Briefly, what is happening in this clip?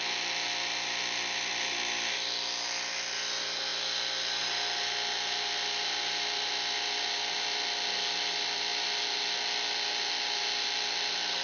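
Cordless Milwaukee M18 Fuel barrel-grip jigsaw, set to its fastest speed, running steadily with its blade cutting a coping profile in painted wood trim molding.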